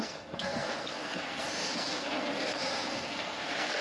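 Sea water rushing past the hull of a sailboat under way, swelling and easing several times, with a couple of short knocks at the very start.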